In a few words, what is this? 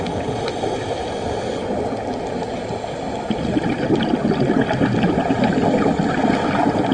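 underwater noise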